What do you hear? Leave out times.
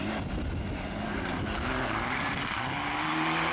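Rally car on a gravel stage approaching and passing.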